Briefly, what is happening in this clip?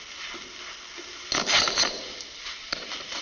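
Hiss and crackle of a covert body-wire transmitter recording.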